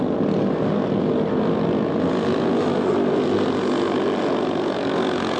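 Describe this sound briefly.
Racing go-kart engines buzzing continuously, their pitch rising and falling over and over as the karts accelerate down the straights and back off into the corners.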